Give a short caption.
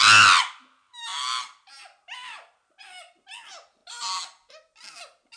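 Young chimpanzee calling in two runs of short, shrill, wavering squeals and hoots.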